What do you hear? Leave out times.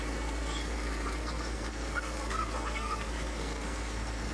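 JCB 3DX backhoe loader's diesel engine running steadily close by.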